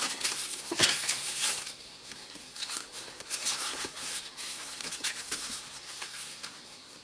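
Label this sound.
handling noise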